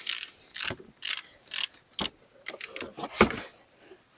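Ratchet wrench with a 12 mm socket clicking as it loosens the oil filter cover bolt on a Honda Rincon 680 ATV engine. There are sharp clicks about twice a second at first, then a few more at uneven spacing.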